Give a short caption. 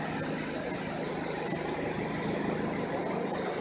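Coffee bean sieving machine running: its motor and shaking sieve screens going steadily, with green coffee beans rattling over the mesh and pouring into sacks.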